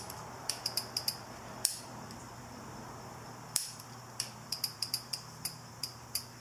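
Turn signal flasher relay of a 2001 Honda Shadow VLX 600 clicking erratically as it is wiggled in the hand. Sharp clicks come in uneven runs, some in quick succession and some a second or more apart, instead of a steady flash rhythm: the relay is failing.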